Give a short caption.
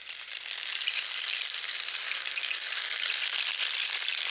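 Rain falling.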